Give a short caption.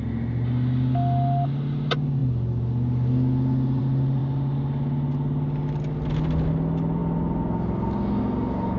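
Car engine heard from inside the cabin, accelerating away from a stop.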